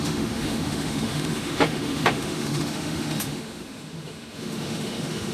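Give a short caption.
Chicken pieces sizzling steadily in oil and cooked-down adobo sauce in a nonstick wok, the sauce nearly reduced away.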